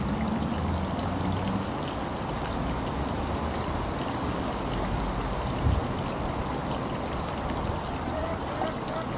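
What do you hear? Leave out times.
Water trickling steadily into a garden pond, with a few faint short low rumbles.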